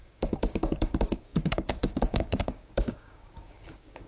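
Computer keyboard typing a short search phrase: a quick run of keystrokes with a brief break partway through, then one heavier final keystroke about three seconds in.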